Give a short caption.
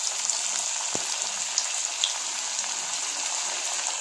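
Maggi-coated vegetable cutlets deep-frying in hot oil in a pan: a steady sizzle with small crackles and pops.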